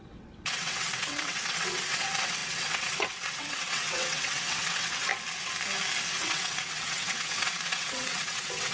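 Food sizzling in a hot frying pan: a steady hiss that starts suddenly about half a second in, with two sharp clicks partway through.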